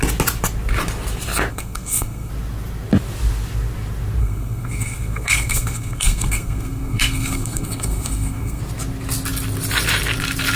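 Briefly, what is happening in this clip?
Pressed eyeshadow being scraped and crumbled out of a makeup palette's pans with a small tool: scratchy scraping in spells.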